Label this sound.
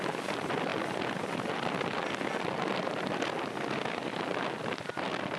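wind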